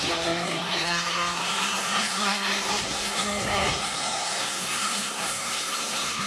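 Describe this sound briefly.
Radio-controlled F1 racing boat with twin stock Zenoah G260 two-stroke engines and a 1-inch pipe, running at speed. The engine note rises and falls again and again as the boat circles and changes throttle.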